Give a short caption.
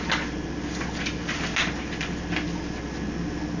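Sheets of paper being handled and slid across a table: a few short rustles and light knocks.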